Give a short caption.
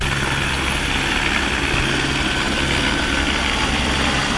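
Helicopter engine and rotors running with a steady hum.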